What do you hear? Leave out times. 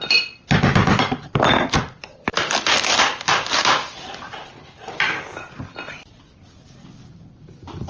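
A steel chisel on wood, knocking and prying a glued-up wooden block free of its clamping frame. It makes a string of sharp knocks with a few short rapid rattling runs of strokes.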